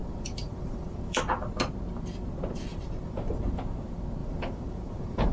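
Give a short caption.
Scattered light clicks and taps of small model parts, machine screws, washers and a small screwdriver being handled on a table during hand assembly.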